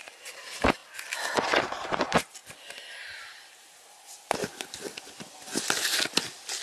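Footsteps crunching and rustling through undergrowth: a run of uneven steps, a pause of about two seconds, then more steps.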